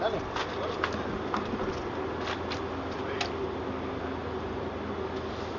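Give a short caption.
A steady low mechanical hum with a faint steady tone runs throughout at an even level, like an engine or machinery running nearby.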